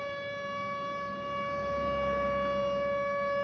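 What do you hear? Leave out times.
A siren wailing.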